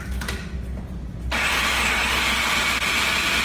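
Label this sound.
food processor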